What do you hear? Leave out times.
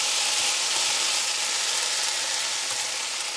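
Cubed potatoes sizzling in bacon fat in a cast iron skillet, stirred and tossed with a wooden spatula.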